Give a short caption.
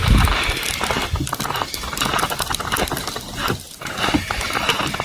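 Footsteps crunching through snow over river ice, with rubbing and handling noise from the camera being carried.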